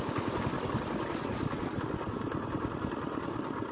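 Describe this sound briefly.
Small single-cylinder engine driving a water pump, running steadily with a fast, even firing beat. The pump is discharging water through a pipe.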